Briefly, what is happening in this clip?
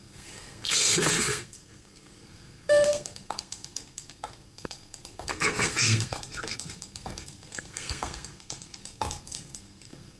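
Miniature tabletop drum kit of small cups and caps tapped with tiny sticks: light, irregular clicks and taps with short pauses, broken by a few louder rustling bursts.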